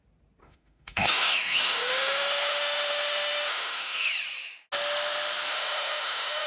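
Makita GA5030R angle grinder switched on: its motor spins up with a rising whine, runs steadily at full speed, then winds down with a falling whine; about four and a half seconds in it is running at full speed again. It is the test run after its burnt-out switch was replaced, and the grinder works.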